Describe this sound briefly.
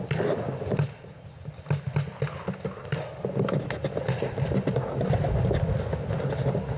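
Paintball markers firing: scattered sharp pops, some in quick runs, over a steady rustle of movement.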